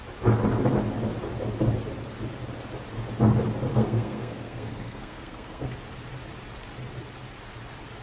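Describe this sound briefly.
Steady rain falling on lake water.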